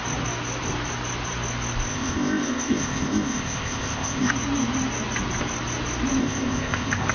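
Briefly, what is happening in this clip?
A cricket trilling steadily at a high pitch over a low steady hum.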